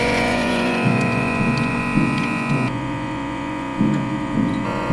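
Capsule espresso machine's pump buzzing steadily as it brews coffee into a cup. The buzz starts just after a capsule is loaded and its higher tones thin out a little past halfway.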